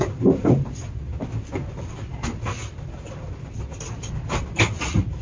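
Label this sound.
kitchen clatter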